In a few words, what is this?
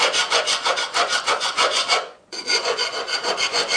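metal file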